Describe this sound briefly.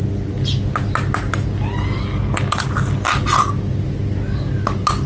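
Hard plastic toy knives and play-food pieces clicking and tapping against each other as they are handled, in scattered sharp knocks over a steady low hum.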